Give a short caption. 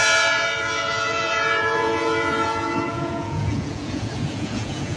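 Diesel locomotive air horn sounding a multi-tone chord for a grade crossing: three long blasts.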